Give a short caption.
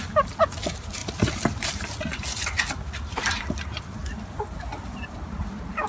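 Hens giving short, soft clucks while pecking slugs off a metal hand trowel, with scattered sharp taps and rustling in dry straw.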